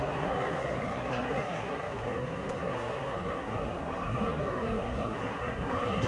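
Distant, steady drone of a quarter-scale model plane's 32 cc MBM four-stroke petrol engine in flight, its pitch dropping slightly about one and a half seconds in.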